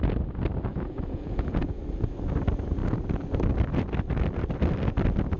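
Wind buffeting the microphone in uneven gusts on a moving Vespa LXV 150 scooter, with the scooter's engine and road noise underneath.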